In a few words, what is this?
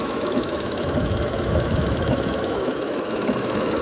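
water pump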